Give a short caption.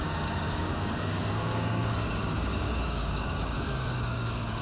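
Polaris 550 snowmobile's two-stroke engine running under throttle as the sled crosses snow, its note rising and easing a little as the throttle changes, under a steady rush of wind and track noise.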